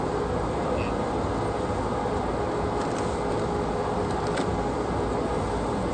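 Steady mechanical rumble with a constant low hum running under it, and two faint ticks midway.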